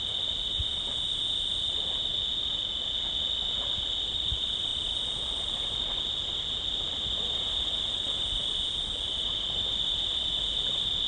Riserva Naturale dello Zingaro, San Vito Lo Capo TP, Italia [hatoriyumi] - Paesaggio estivo notturno
Paesaggio estivo notturno con cicale, grilli e insetti